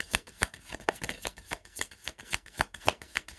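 Tarot deck being shuffled by hand: cards slapping and flicking against each other in quick, irregular clicks, several a second.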